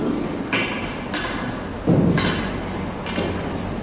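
Carom billiard balls in play on a three-cushion table: a handful of sharp clicks as the balls strike one another, mixed with duller thuds as they hit the cushions, spaced unevenly over the few seconds.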